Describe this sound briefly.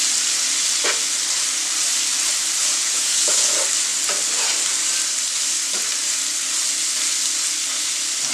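Sliced onions and spice powders sizzling in hot oil in a nonstick pan, stirred steadily with a wooden spatula. A steady frying hiss.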